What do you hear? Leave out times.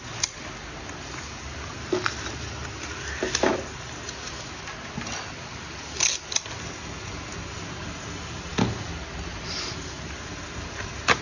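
Steel truck kingpins being slid into cardboard boxes and the boxes handled and set down.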